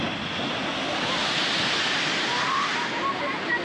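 Rushing, splashing water from a shoot-the-chutes ride boat coming down its drop into the splash pool; the spray noise swells in the middle.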